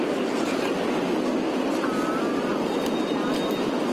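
Steady rushing noise of a wildfire burning through hillside eucalyptus and dry vegetation, constant in level, with no clear rhythm.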